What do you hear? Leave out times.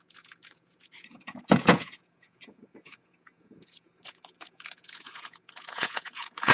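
Foil trading-card pack wrappers and a cardboard card box being handled: crinkling and rustling in short bursts as packs are pulled out and torn open.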